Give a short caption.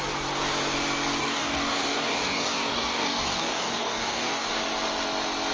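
Black+Decker electric jigsaw cutting through plywood: a steady motor hum under the rasp of the reciprocating blade in the wood.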